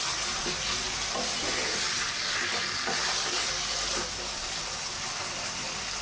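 Chicken pieces in a thick yogurt-and-spice masala sizzling in a nonstick wok while a wooden spatula stirs and scrapes them with short strokes. They are frying dry, with no water added. The stirring stops about four seconds in, and the steady sizzle goes on.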